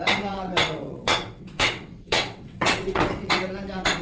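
Metal being struck in a steady rhythm, about two blows a second, each blow ringing briefly.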